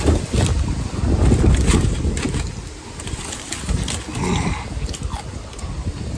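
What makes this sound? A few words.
wind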